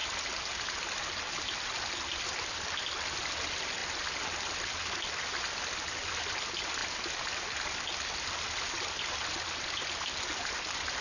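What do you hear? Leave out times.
Steady running and trickling water in a koi pond, dotted with small drips and splashes.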